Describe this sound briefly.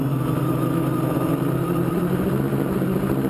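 Mini quadcopter's electric motors and propellers buzzing, heard from a camera mounted on the craft. The pitch wavers up and down as the throttle changes.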